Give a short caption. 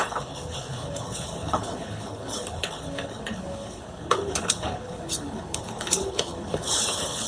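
Irregular clicks, taps and metallic clinks of an angle grinder's gear head being taken apart by hand, its small metal parts knocking together.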